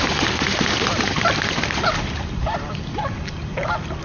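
A quick run of clicks for about two seconds, then a few short bird calls.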